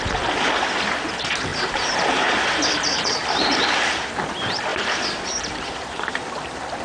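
Outdoor field-recording ambience: a rough, uneven rustling haze, with short high bird chirps in two brief runs, about two and a half seconds in and again near the end.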